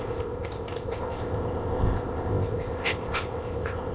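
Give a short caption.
Vacuum-sealed plastic bag crinkling and rubbing in the hands, with scattered light clicks, as it is pressed down into the water. A steady faint hum runs underneath.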